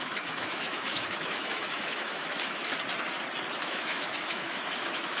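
Light rain falling outdoors, a faint steady hiss with scattered small drop ticks.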